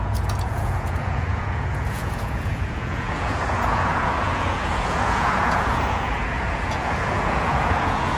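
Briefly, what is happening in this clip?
Road traffic with cars passing by one after another, each swelling up and fading.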